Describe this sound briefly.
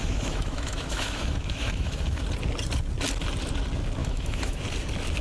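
Mountain bike riding fast downhill on a dirt trail, heard from a chest-mounted action camera: a steady loud rush of wind on the microphone and tyres on dirt, with scattered clicks and rattles from the bike.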